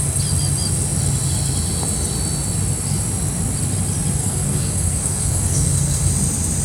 Soundscapes > Nature
Ambience - Afternoon Ambience with Insects and Brown-headed Nuthatch
A short and sweet afternoon ambience recorded with an LG Stylus 2022 with insects and a brown-headed nuthatch.
nuthatch, insect